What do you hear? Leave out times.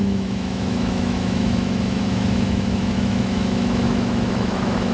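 DJI Flame Wheel F550 hexacopter's six motors and propellers buzzing steadily in flight, heard from its onboard camera, the pitch of the motor tones shifting up and down as their speeds adjust.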